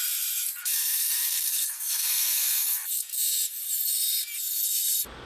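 Wood being abraded by hand: scratchy rubbing strokes of about a second each, with short breaks between them. About half a second before the end, a duller, lower noise takes over.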